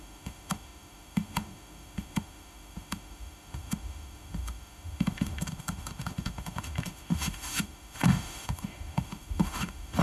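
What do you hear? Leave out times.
Thick slime being poked and squished with the fingers, making sticky clicks and small air-bubble pops.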